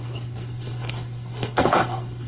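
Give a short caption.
Cardboard pieces being handled and pressed together by hand: faint rustles and light taps.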